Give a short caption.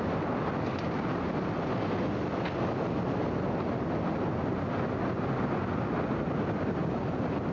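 Steady rushing roar of a large tornado and its wind, picked up on a home video camera's microphone, with a few faint clicks in it.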